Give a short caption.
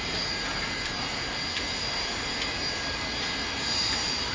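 NSWGR C36 class steam locomotive drifting in slowly tender-first with its train, giving a steady high hiss and whine that grows louder as it draws near.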